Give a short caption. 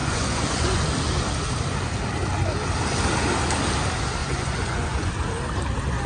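Small waves breaking and washing up a sandy beach: a steady hiss of gentle surf.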